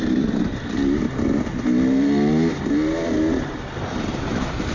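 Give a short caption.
Dirt bike engine, heard close from onboard, revving up and down with the throttle as it is ridden over uneven trail. The pitch rises and falls constantly.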